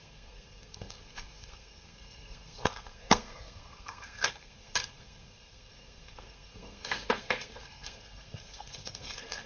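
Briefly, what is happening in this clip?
Hands handling a chocolate surprise egg and its plastic toy capsule: scattered sharp clicks and taps of hard plastic against the table, with short spells of rustling between them.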